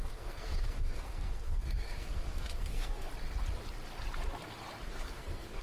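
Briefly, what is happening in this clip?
Wind buffeting the microphone: a gusty low rumble that rises and falls. Under it, faint clicks and scrapes of a knife against a wooden cutting board as a fish is filleted.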